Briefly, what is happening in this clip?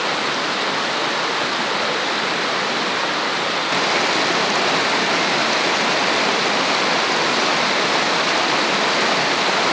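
Steady rush of running water from a small mountain stream.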